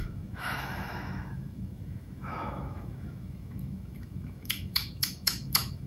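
Two long sighing exhales from someone whose mouth is burning from a very hot snack. Near the end comes a quick run of about five sharp clicks.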